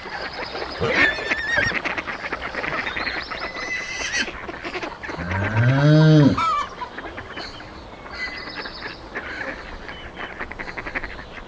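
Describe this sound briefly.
Farmyard geese and ducks honking and quacking in a busy, overlapping chorus.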